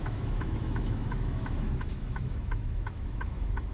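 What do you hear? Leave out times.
Inside a lorry cab.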